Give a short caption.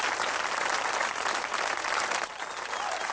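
Studio audience applauding, with scattered whoops and a whistle in the crowd.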